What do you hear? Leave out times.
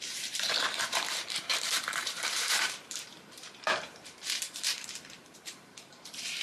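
Tissue paper and light cardboard packaging crinkling and rustling in irregular bursts as a product box is unwrapped by hand.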